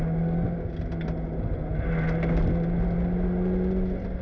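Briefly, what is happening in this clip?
Lotus race car's engine under load, heard from inside the cockpit.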